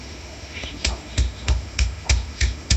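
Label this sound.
grinding stone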